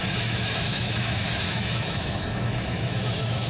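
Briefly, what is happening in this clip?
Helicopter in flight.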